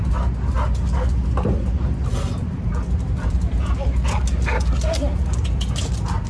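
A dog moving about on a concrete floor: scattered light clicks and a few short whines, over a steady low hum.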